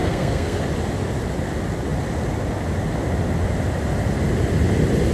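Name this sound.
ocean waves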